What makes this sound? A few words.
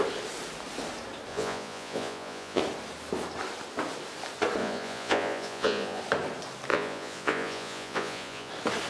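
footsteps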